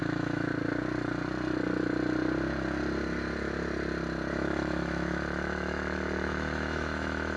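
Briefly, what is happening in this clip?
2003 Honda 400EX's single-cylinder four-stroke engine, fitted with a White Bros exhaust, running under way on a dirt trail.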